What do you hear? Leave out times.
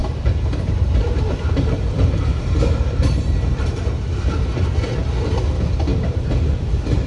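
Freight train rolling past, a steady low rumble of wheels on rail with light clicking over the joints.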